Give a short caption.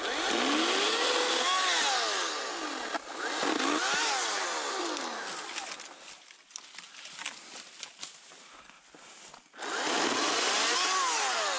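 Cordless Ryobi brushless electric chainsaw cutting through dead branches, its motor whine rising and falling in pitch as the chain bites and frees.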